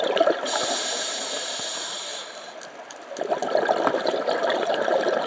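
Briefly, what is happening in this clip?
A scuba diver breathing underwater through a regulator, about five breaths.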